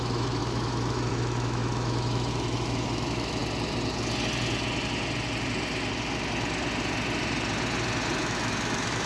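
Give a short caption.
The Mercedes diesel engine of a 2013 Claas Tucano 320 combine harvester running steadily with a deep, even rumble, just after a start-up.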